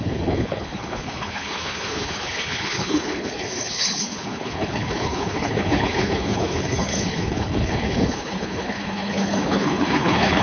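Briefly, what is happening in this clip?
Freight cars of a manifest train rolling past: a steady rumble of steel wheels on rail with clickety-clack over the rail joints, swelling and dipping as the cars go by, with two brief sudden dips.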